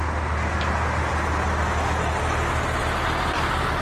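A motor vehicle running steadily with road noise: a constant low engine hum under an even rushing noise.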